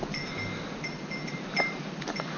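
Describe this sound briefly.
A small bell jingling as the wearer walks.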